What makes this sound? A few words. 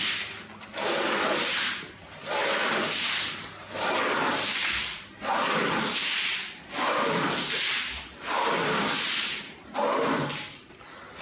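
squeegee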